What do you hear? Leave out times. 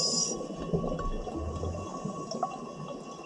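Scuba diver breathing underwater through a regulator.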